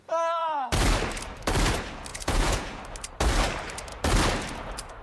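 Revolver gunfire from a film soundtrack: five loud shots a little under a second apart, each echoing, with fainter cracks between them. A short voiced cry comes just before the first shot.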